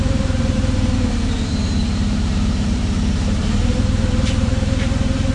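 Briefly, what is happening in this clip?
Forklift engine idling steadily.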